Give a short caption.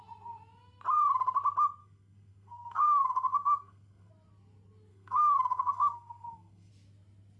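Zebra dove (perkutut) singing its rolling coo.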